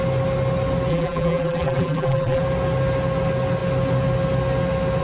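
Steady jet-aircraft cockpit noise: a constant low engine hum with an unchanging high whine above it.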